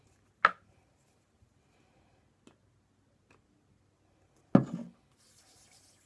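Plastic pump bottle clicking as it is pressed, with faint ticks of handling between; the second press, with a short squelch, dispenses product into a palm. Hands then rub together briefly with a soft hiss.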